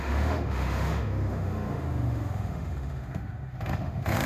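2021 Harley-Davidson Fat Boy 114's Milwaukee-Eight V-twin running through a Big Radius exhaust, a loud, deep rumble rising and falling with the throttle as the bike rides up. It grows fuller and brighter near the end as it comes close.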